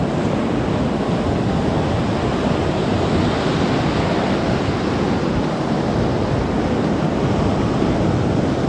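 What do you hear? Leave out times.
Ocean surf breaking and washing over a rocky shoreline, with wind buffeting the microphone.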